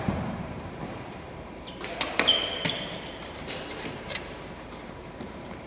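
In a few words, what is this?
ball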